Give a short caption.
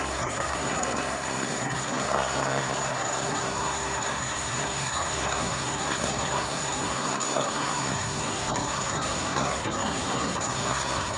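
Twin Pratt & Whitney Canada PT6A-28 turboprop engines of a Piper Cheyenne II running on the ground, their Hartzell propellers turning. A steady propeller drone sits under a thin, high turbine whine.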